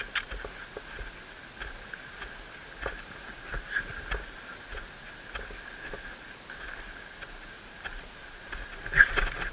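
Footsteps crunching on a sandy dirt trail, with scattered small clicks and ticks from brush and carried gear, over a faint steady high tone. A louder cluster of clicks comes near the end.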